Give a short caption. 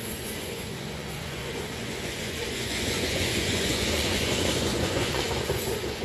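Loaded coal train's gondola cars rolling past at close range: a continuous rumble and clatter of steel wheels on the rails.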